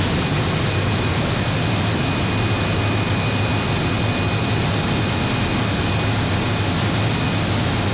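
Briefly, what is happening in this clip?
Caterpillar 900 kVA diesel generator set running steadily on a test start: a loud, even engine and cooling-fan noise with a steady low hum, unchanging throughout.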